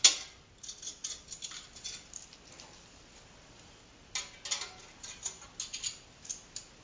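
Needle-nose pliers and steel exhaust springs clinking and clicking as the springs are pulled off a Ducati Diavel's exhaust joint. One sharp metallic snap comes just after the start, then scattered light clicks.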